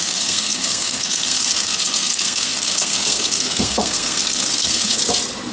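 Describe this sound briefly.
Water running from the faucets and the toilet of a freshly de-winterized camper, in several stretches broken by short gaps.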